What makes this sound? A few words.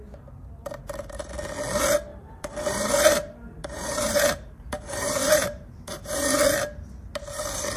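metal file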